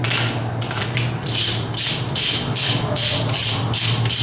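Ratchet wrench clicking on its back-swings as a bolt is backed out, a steady run of short clicking bursts about two to three a second after a couple of spaced-out ones at the start.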